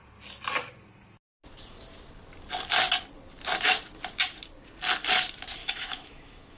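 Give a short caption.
Kitchen knife chopping green chillies into rounds on a wooden chopping board.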